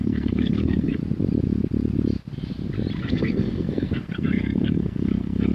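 Stripe-throated bulbul singing in several short bursts of quick, chirping notes, over a louder low rumbling noise.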